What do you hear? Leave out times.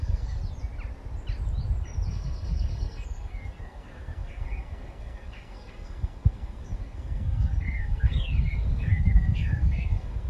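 Wind buffeting the microphone as a low rumble that rises and falls.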